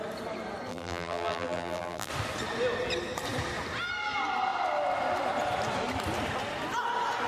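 Sports hall sounds during an amateur badminton doubles game: background chatter from people around the courts, a sharp knock about two seconds in, and sneakers squeaking on the court floor in the second half as the players move into a rally.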